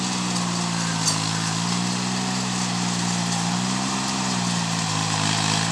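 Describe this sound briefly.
Compact tractor engine running steadily as the tractor works over rough ground.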